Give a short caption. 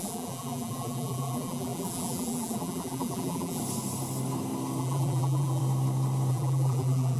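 Mini mill spindle, driven by a DIY treadmill motor, running with an end mill cutting a slot in an aluminium plate: a steady motor hum with the rough noise of the cut. Several short hisses from a hand-held nozzle aimed at the cutter.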